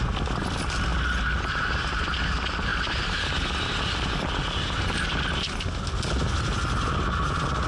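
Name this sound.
tire squeal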